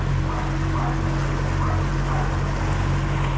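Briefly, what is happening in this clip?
150 hp outboard motor running the boat at speed, a steady drone under an even rush of wind and water past the hull.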